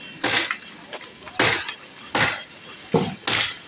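A hand-held blade chopping into a tree branch: five sharp knocks, most about a second apart, the last two close together.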